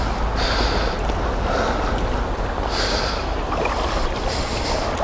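River water swishing and sloshing around a wader's legs as he steps through the shallows, a swish every second or two over a steady low rumble.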